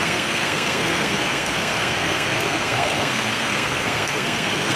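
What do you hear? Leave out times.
Steady hiss of rain falling on wet stone paving.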